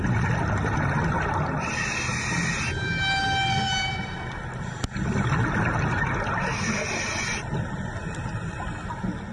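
Underwater camera sound of scuba diving: a steady low rumble of water and exhaust bubbles, with a hissing scuba-regulator breath about one and a half seconds in and again about six and a half seconds in. Between them, a horn-like tone is held for about a second and a half.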